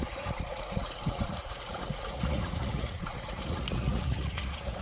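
Water pouring from an outlet pipe into a concrete basin: a steady splashing rush, with wind buffeting the microphone in low gusts.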